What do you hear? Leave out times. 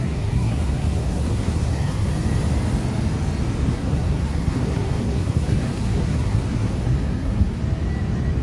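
A procession of motorcycles pulling out one after another and riding past: a steady low engine rumble, with engine notes rising in pitch as bikes accelerate away.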